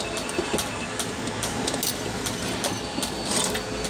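Screwdriver turning a small screw in a rice cooker's plastic housing: a run of light, irregular clicks and ticks of the metal tip and screw against metal and plastic.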